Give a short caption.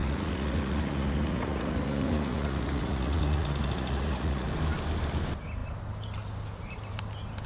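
Geese honking over a steady low rumble.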